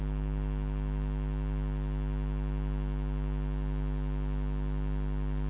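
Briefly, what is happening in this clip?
Steady electrical mains hum: a low buzz with a stack of evenly spaced overtones that never changes in pitch or level.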